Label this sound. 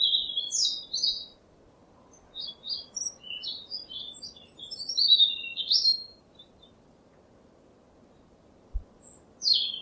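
bird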